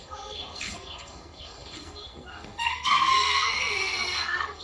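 A farmyard fowl gives one loud, drawn-out call of about a second and a half, near the end.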